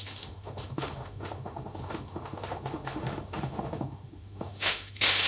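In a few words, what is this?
piping bag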